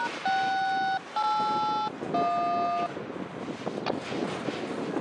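Four touch-tone (DTMF) dialing tones, each under a second long, each a different pair of pure pitches, as heard over a radio. A single sharp click comes about four seconds in, over steady rail-yard background noise.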